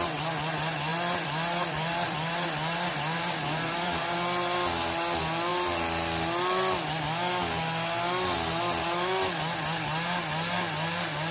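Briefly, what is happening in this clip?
A motor-driven saw cutting through wood, running steadily, its motor pitch wavering up and down as the load on the blade changes.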